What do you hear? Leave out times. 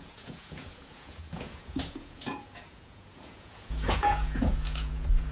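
A silicone spatula stirs beans and miso dressing in a glass bowl: wet stirring with many small clicks of beans against the glass.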